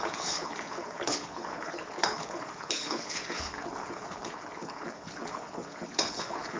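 Tuna and coconut-milk stew simmering in a metal wok, with a steady bubbling. A metal spatula knocks and scrapes against the wok now and then as the stew is stirred.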